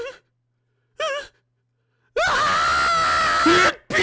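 A man's voice: two short, trembling whimpers, then a long, loud scream of terror that begins a little past halfway.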